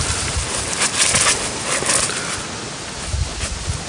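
Handling noise of a small fabric pouch on a paracord line as a rock is worked into it: soft rustling, with one short, sharp rustle about a second in.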